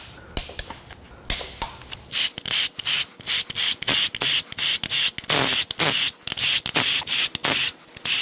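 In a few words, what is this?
ratchet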